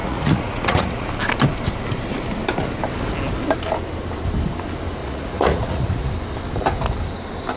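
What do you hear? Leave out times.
Road traffic noise: a steady low rumble.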